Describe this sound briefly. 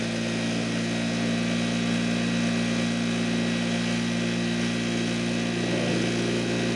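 Juki industrial single-needle straight-stitch sewing machine running continuously at speed, stitching around a denim pant leg: a steady, smooth mechanical whir with an even hum underneath. The machine is freshly cleaned and re-oiled and is being run to flood the new oil through it; its sound is smooth and consistent, with no irregularities.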